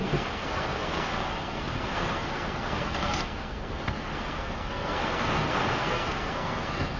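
Tropical-storm wind gusting and heavy rain beating on a vehicle, heard from inside through the glass: a steady rush that swells in the gusts, with a couple of brief knocks.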